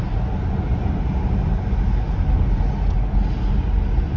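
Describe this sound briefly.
Steady engine hum and tyre rumble of a car driving at a steady pace, heard from inside the cabin.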